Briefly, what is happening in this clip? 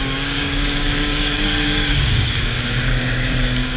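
Arctic Cat snowmobile engine running at trail speed, its pitch drifting up and back down a little as the throttle changes, with rushing wind and snow noise.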